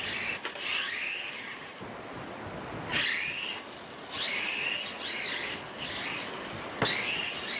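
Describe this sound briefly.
Micro RC car driving on a concrete floor: its electric motor whines, rising and falling in pitch as the throttle is blipped again and again, over a hiss of small tyres scrubbing the concrete, with a few short lulls when it coasts or stops.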